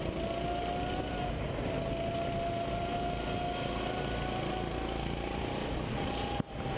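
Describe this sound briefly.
Rental go-kart engine running hard on track, heard from the driver's seat.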